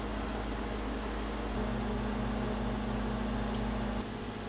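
Steady low mechanical hum over a hiss. The tone strengthens about two seconds in and thins out near the end, where the shot changes.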